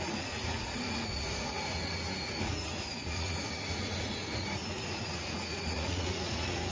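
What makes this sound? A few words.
table saw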